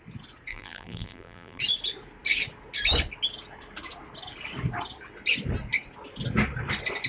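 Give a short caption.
Chicken giving many short, high-pitched calls, broken by a few loud knocks.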